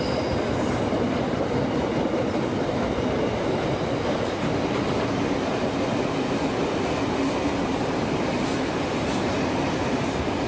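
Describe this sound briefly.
Container wagons of a freight train rolling past at speed: a steady loud rumble and clatter of steel wheels on rail.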